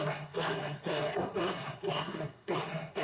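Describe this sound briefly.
Jeweller's saw with a coarse 3/0 blade cutting through a cast metal ring more than 3 mm thick, held on a wooden bench pin.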